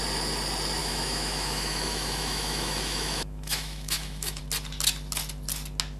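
Small handheld gas torch hissing steadily while heating a brass block to solder a tube into it. About 3.4 s in the hiss cuts off abruptly, and about eight sharp clicks follow over the next two and a half seconds.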